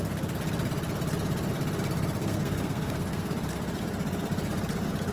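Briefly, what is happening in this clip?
Engine of a bangka outrigger boat running steadily under way.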